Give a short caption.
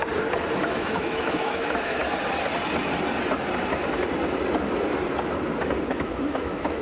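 15-inch gauge passenger train rolling past close by, its carriage wheels clicking over the rail joints.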